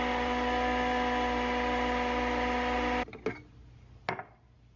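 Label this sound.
coffee machine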